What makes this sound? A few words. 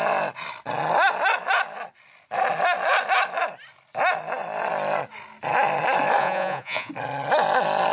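dog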